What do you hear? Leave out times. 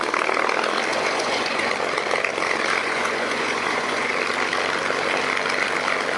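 P-51 Mustang's V-12 piston engine running at low power as the fighter taxis, its propeller turning.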